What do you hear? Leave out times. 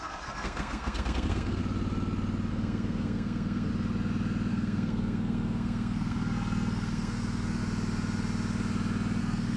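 Engine of an AGI auger starting up and running steadily at throttle, driving the auger that moves the fertilizer blend.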